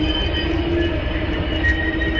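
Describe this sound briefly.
Trains standing and creeping at a station: a steady low diesel rumble throughout.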